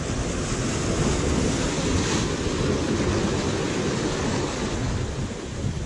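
Ocean surf: a wave surges into a narrow rock channel and breaks into foaming whitewater, a loud, continuous wash and rumble, at its brightest about one and a half to two and a half seconds in.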